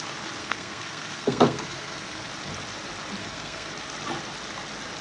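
Stir-fry of beef and greens simmering in a pan, a steady soft sizzle. A single knock about a second in.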